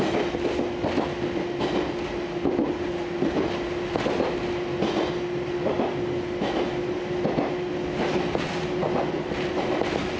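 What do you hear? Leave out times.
Fukui Railway Fukubu Line train running at speed, heard from inside the car: a steady even-pitched hum with wheels clacking over rail joints many times.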